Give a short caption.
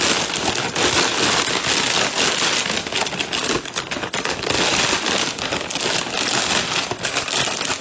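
A sewn plastic feed-sack bag crinkling and rustling loudly as it is pulled through and turned right side out by hand, in quick, irregular surges that start after a brief quiet moment.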